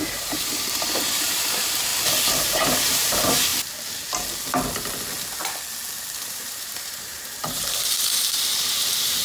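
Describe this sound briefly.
Sliced onions frying in coconut oil in a nonstick frying pan, sizzling, while a wooden spoon scrapes and knocks against the pan as they are stirred.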